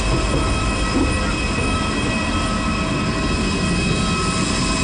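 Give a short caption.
Jet airliner noise on an airport apron: a loud, steady whine in several fixed pitches over a low rumble.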